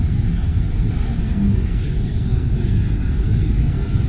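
Steady low rumble of a crowded exhibition hall's background noise, with faint distant voices.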